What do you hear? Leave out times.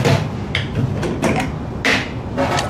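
Breakfast-table clatter: a string of clinks and knocks of a spoon and crockery.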